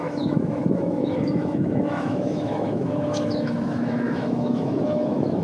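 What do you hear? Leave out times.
Race car engines running out on the circuit.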